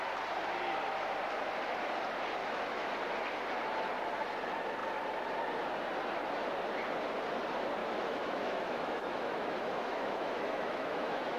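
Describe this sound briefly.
Large audience applauding steadily for a long stretch.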